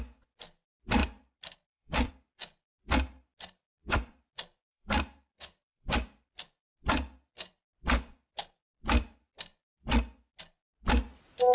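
Wall clock ticking: a sharp tick once a second, each followed about half a second later by a softer tock. Near the end a chord of steady ringing tones comes in over the ticks.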